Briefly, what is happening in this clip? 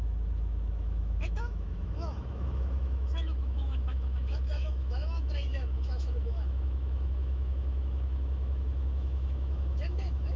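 Steady low drone of a semi-truck's engine and road noise heard inside the cab, with voices talking at intervals over it.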